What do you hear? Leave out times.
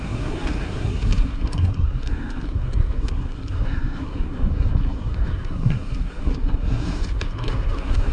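Wind buffeting the microphone of a mountain bike descending a dirt trail, with tyre crunch and scattered clicks and rattles from the bike over rough ground.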